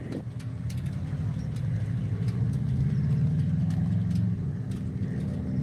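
Stock exhaust of a 2020 Harley-Davidson Sportster 1200 Custom's air-cooled V-twin, the engine running at a steady idle. It gets a little louder around the middle, then eases back.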